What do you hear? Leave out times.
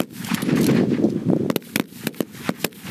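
Many rifle shots in quick, uneven succession from a firing line of bolt-action rifles, among them a 6.5x55 Swedish Mauser m96, during a timed rapid-fire string at 100 m.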